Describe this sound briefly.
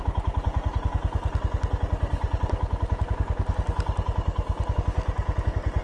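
Royal Enfield Himalayan's single-cylinder engine running with an even, steady beat.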